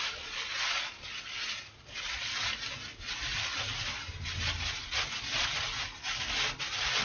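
Strong gusting wind and wind-driven rain beating on a moving vehicle, in irregular surges, over a low road rumble.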